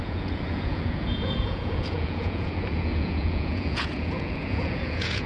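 Steady low background rumble of the kind left by distant traffic or machinery. A few short clicks cut through it, and a brief hiss comes about four and a half seconds in.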